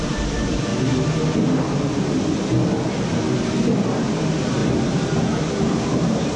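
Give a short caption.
A loud, steady, train-like mechanical rumble with rattling.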